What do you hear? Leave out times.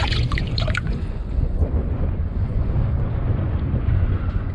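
A large whelk shell being swished through shallow seawater to rinse the sand out.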